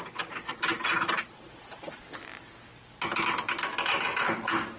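Steel drawbar sliding into the hollow spindle of an Atlas horizontal mill, metal scraping and clinking against metal. A short spell of clinks about a second in, then a longer run of rattling clinks from about three seconds in until near the end.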